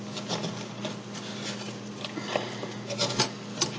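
Metal spoon scraping and clicking inside a young coconut, prying the firm meat away from the shell in short, faint strokes, with a few louder scrapes near the end.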